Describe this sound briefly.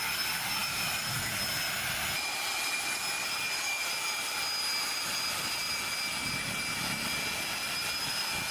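Electric rotary polisher running steadily with a high-pitched motor whine as its foam buffing pad works a painted steel door panel.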